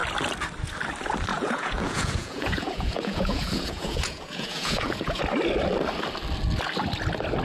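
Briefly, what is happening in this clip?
Double-bladed kayak paddle strokes.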